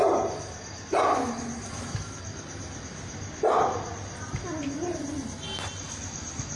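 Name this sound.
dog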